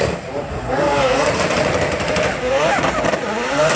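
Mazda 26B four-rotor twin-turbo rotary engine in a drifting MX-5, revving hard, its note rising and falling again and again, over the hiss of spinning tyres. A person laughs at the start.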